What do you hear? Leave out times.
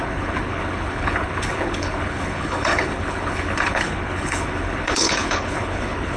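Irregular clicks and knocks of plastic and metal parts as a medical computer cart's work surface and fittings are handled and adjusted.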